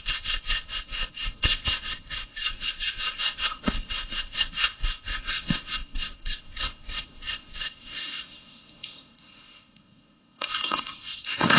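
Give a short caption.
A small tool scraping and crumbling pressed eyeshadow out of the pans of a makeup palette: bursts of fast, scratchy strokes with short gaps.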